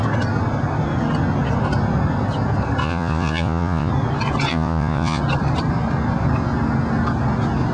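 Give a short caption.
A tiger eating a whole chicken, with scattered short sharp cracks and crunches of bone over a steady low engine hum.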